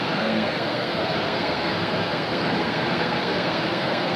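Steady, loud hiss with no words: the background noise of an early-1980s home video camera recording.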